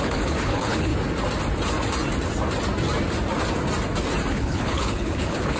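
A house shaking in an earthquake: a steady low rumble with scattered knocks and rattles from the building and its contents, easing slightly as the shaking dies down.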